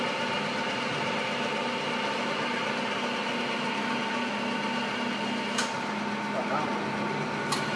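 Rosa vertical milling machine running with a steady electric hum and whine while its motorized head rises. About six seconds in a short click sounds and a high whine drops out, and another click comes near the end.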